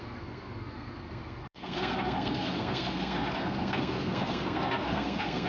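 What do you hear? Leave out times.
Kobelco crawler excavator working.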